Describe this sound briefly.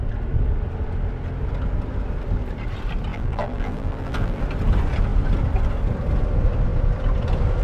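A car driving, picked up by a GoPro Hero 10 Black's own microphone while the camera is mounted on the car: a heavy, unsteady low rumble of road and wind noise with frequent small knocks.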